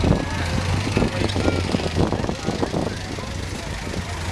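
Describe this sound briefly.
Classic car engines running at low speed as the cars roll slowly past one after another, with a crowd talking around them.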